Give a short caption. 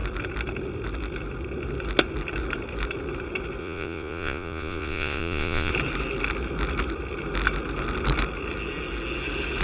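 Wind rushing over a bike-mounted camera's microphone.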